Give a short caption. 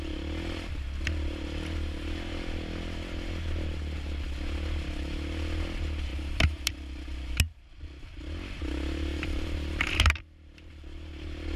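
Off-road motorcycle engine running at steady revs while the bike clatters and scrapes over the rocks of a wet, rutted trail. Several sharp knocks come from the wheels and suspension hitting rocks, and after the loudest ones the sound briefly drops away.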